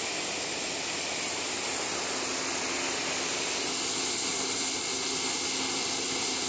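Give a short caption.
Dolphin high-pressure cleaner running, its pump driving a jet of water out of the lance onto a concrete floor.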